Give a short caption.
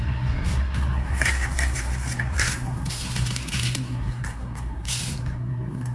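Small plastic sequins poured and shaken out of a plastic tub onto a paper card, giving a scatter of light, irregular rattling clicks over a steady low hum.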